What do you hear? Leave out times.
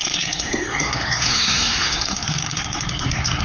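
Shimano Sephia 3000S spinning reel being cranked to retrieve line with a hooked chub on, a faint, fast, even clicking whir from the gears and handle.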